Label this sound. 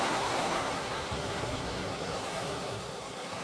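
ambient noise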